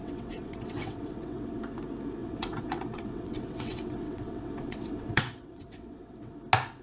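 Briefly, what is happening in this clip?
White plastic housing parts of a Dyson Hot+Cool fan being handled and pressed together: scattered light clicks and taps.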